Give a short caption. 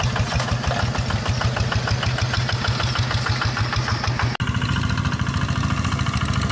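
Quick two-wheel hand tractor's single-cylinder diesel engine chugging steadily under load as it pulls a plough through a wet rice field.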